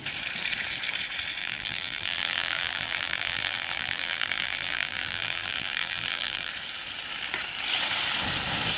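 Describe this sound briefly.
Marinated chicken frying in hot oil, a loud sizzle that swells and eases in waves as it is stirred.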